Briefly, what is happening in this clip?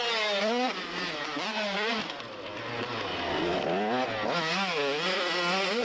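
Super Mini dirt bike engine revving hard and falling off again and again as it is ridden over jumps.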